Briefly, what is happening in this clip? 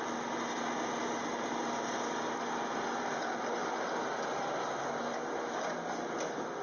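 Claas Jaguar forage harvester running as it chops maize: a steady, dense mechanical drone.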